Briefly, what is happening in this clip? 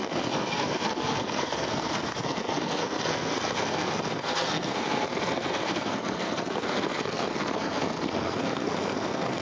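Wind rushing over the microphone of a moving motorcycle, with the motorcycle's engine heard faintly underneath, its note rising in pitch now and then as it accelerates.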